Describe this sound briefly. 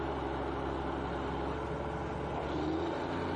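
A motor-vehicle engine running steadily, with a few low held tones under a dense noise.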